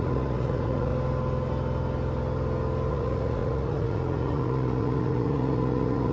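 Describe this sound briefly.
LG front-load washing machine in its high-speed spin, the drum and motor giving a steady hum with a few steady tones above it that hold at one speed.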